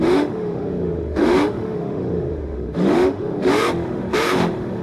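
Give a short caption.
1993 Mercedes-Benz 500E's 5.0-litre V8, breathing through a Magnaflow two-into-one catalytic converter, 3-inch pipe and single Magnaflow muffler, revved while parked. Three quick throttle blips open it.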